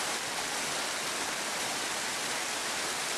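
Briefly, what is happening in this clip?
Waterfall's rushing water, a loud steady hiss that doesn't let up.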